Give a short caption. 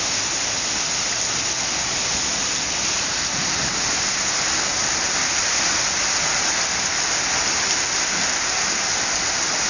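Light rain falling steadily.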